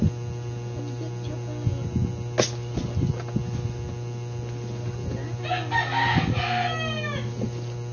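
A rooster crows once, about five and a half seconds in, over a steady low hum. Light knocks and plastic rustles of packaged goods being lifted from a cardboard box come and go.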